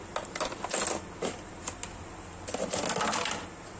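Hard plastic clicks and small rattles from an action figure and its plastic packaging tray being handled: a few sharp clicks around half a second in, a quicker cluster of rattling clicks around three seconds in, and one sharper knock near the end.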